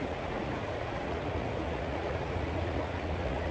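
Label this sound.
stream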